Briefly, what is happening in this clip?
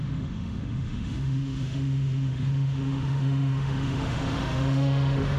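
Walk-behind lawn mower engine running steadily while cutting overgrown grass, a constant low drone that wavers briefly a couple of times.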